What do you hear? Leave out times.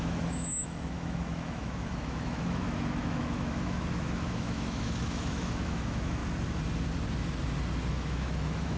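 Performance car engines idling in slow street traffic, a steady low drone.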